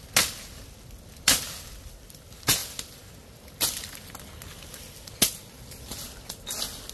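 Chopping blows of a hand blade cutting into brush: five sharp strokes about a second apart, then a few lighter strikes near the end.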